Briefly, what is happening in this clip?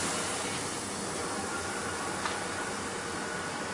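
Automatic spine pocket welding machine running.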